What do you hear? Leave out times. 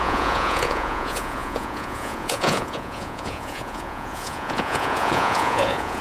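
Stock plastic air box being pulled and worked loose in a Mini F56's engine bay: plastic rubbing and scraping.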